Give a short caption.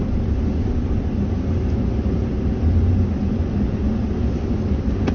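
Car on the move, heard from inside the cabin: a steady low rumble of engine and road noise.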